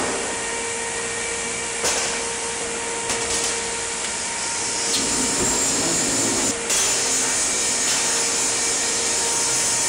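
Steady, loud metal-shop machinery with a constant whine, broken by a few sharp metal knocks.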